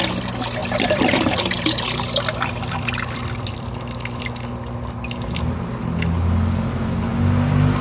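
Water from a flood-and-drain siphon outlet pipe splashing into a plastic sump tank. The stream eases off about halfway through as the siphon finishes draining the grow bed, leaving scattered drips.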